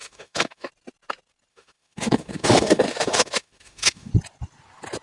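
Scrap-wood fire crackling and popping, sharp irregular pops, with a louder, denser stretch of crackle and rustle lasting over a second starting about one and a half seconds in.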